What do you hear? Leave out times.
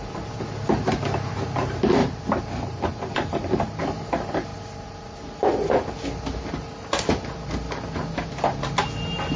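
Scattered clicks and knocks of plastic parts being handled and pulled loose inside the opened casing of a Panasonic DH-3JL2 electric shower water heater.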